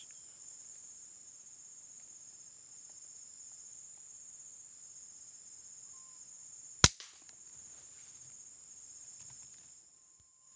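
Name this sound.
air rifle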